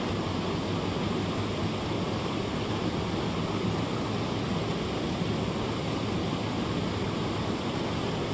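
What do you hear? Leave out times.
Water rushing and churning as it pours out of a concrete weir outlet, a steady noise.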